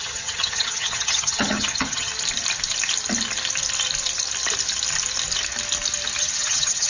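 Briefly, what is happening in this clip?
Sliced onions frying in hot oil in an aluminium pot.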